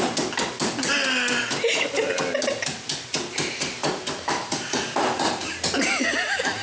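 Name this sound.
mortar and pestle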